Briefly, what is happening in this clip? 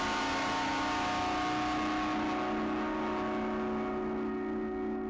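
HornBlasters train-horn kit on a car sounding one long, very loud blast.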